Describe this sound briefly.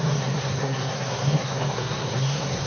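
Gas torch flame burning with a steady roaring hiss as it heats a steel suspension beam tube toward red heat, to free the pressed-in collars.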